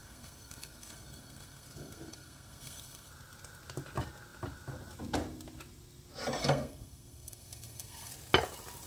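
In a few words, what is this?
frying pan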